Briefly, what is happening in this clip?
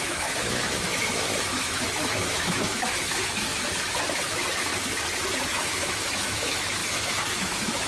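Water running steadily into a shallow tiled basin, with a few small splashes.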